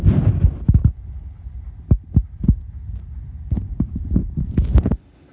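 Handling noise from a hand-held camera: low rumbling and rubbing with a string of irregular knocks, which stops suddenly about five seconds in.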